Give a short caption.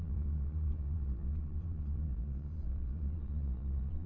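Metal fork and spoon clinking and scraping on a ceramic plate while eating, in scattered single clicks over a low hum.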